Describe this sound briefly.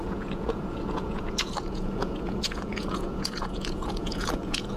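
A person chewing boneless chicken feet in chili sauce, close to the microphone: steady chewing with many small sharp clicks.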